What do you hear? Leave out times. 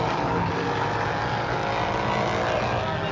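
Several oval-track race car engines running hard as a pack goes around the speedway.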